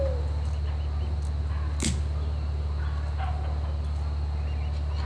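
A single sharp click about two seconds in, over a faint steady insect buzz.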